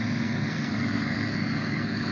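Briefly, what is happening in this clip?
Self-propelled forage harvester chopping maize with a tractor and trailer running alongside: heavy engines and the chopper drone steadily up close.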